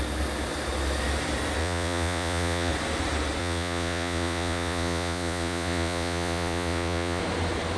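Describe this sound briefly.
Class 158 diesel multiple unit pulling away from a station platform: heavy engine rumble under a whine that climbs steadily in pitch as the train accelerates.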